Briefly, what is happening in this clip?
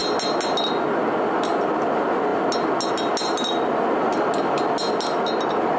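Hammer striking hot leaf-spring steel on an anvil in runs of quick, ringing blows, over the steady rush of a gas forge.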